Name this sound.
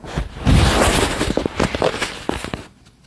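rustling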